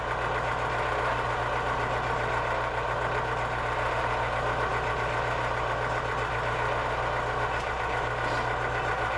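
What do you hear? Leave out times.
Central Machinery 4x6 horizontal metal-cutting band saw running steadily just after being switched on: an even motor hum with the whirring whine of the blade and drive.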